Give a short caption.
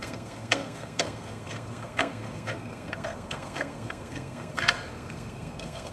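Hand ratchet wrench clicking irregularly as the bolt of the lower engine mount is undone, with a few louder metal clinks among the ticks.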